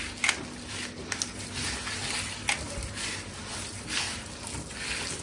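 Hands kneading soft cookie dough of margarine, oil, yogurt, egg and flour in a bowl: faint squishing and rubbing, with a few light clicks.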